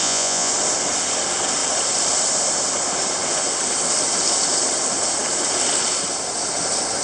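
Steady rush and hiss of sea water streaming past a sailboat's hull as it sails along.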